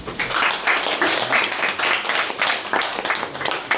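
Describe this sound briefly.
A small audience applauding.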